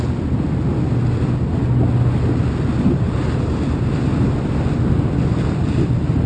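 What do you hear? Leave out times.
Motor tender running with a steady low hum through choppy water, with wind buffeting the microphone and water splashing against the hull.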